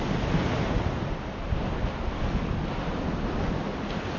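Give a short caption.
Sea surf washing onto a shingle or sand beach, a steady rushing noise, with wind buffeting the microphone.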